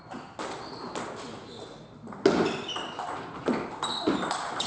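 Table tennis rally: the ball knocking sharply off rackets and the table, a handful of hits at uneven intervals, the loudest about two and a half seconds in.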